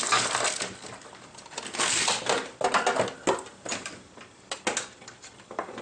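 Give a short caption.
Small metal tools clicking, clinking and scraping on a workbench.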